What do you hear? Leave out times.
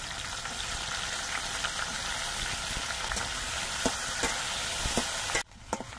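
Okra frying in hot mustard oil in a kadai: a loud, steady sizzle with a few spatula clicks against the pan.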